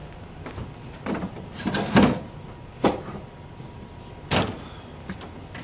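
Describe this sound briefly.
A long panel being handled on a trailer's deck and against its side walls: irregular knocks and bangs.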